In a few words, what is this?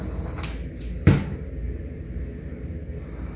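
butane torch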